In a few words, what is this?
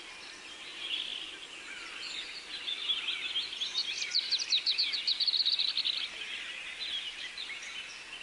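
bird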